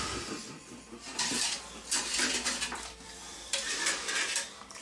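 Kitchen utensils clinking and scraping against a cooking pot in a few irregular clatters, roughly a second apart.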